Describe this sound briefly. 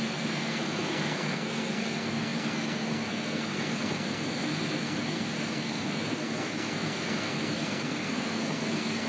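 2013 Camaro ZL1's supercharged 6.2-litre LSA V8, with a road-race rough-idle cam, headers and Magnaflow exhaust, at the top of a wide-open chassis-dyno pull.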